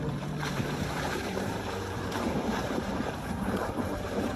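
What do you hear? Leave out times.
Water splashing and churning as a lioness wrestles a zebra in a shallow waterhole, a steady noisy wash with a faint low hum underneath.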